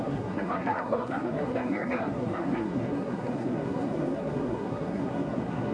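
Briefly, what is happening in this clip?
Steady airliner cabin noise, engine and air rumble.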